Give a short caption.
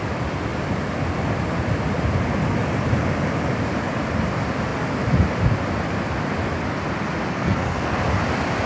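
Ocean surf on a sandy beach.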